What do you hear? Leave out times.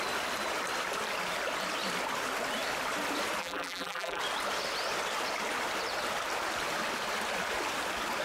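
Shallow forest stream running steadily over its bed, a constant trickling, with a few faint high chirps now and then.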